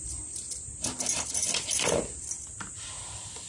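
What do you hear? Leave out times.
Small knife cutting a whole raw chicken on a bed of leaves, with irregular clicks, scrapes and leaf rustles, and wrist bangles clinking as the hands work.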